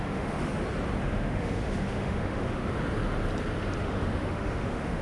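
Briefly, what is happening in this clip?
Steady low outdoor rumble with no distinct events, holding an even level throughout.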